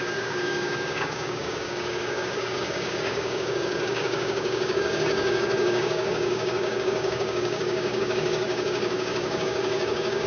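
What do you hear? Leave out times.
1974 Whirlpool portable dryer running, its drum turning on the belt, with a steady vibrating hum and a thin high whine. The vibration comes from a bad idler pulley.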